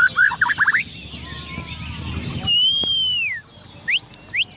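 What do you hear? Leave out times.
White-rumped shama singing.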